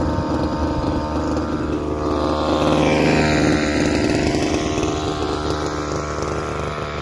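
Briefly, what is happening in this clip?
Small two-stroke engine of a Blade GP 767 backpack power sprayer running steadily.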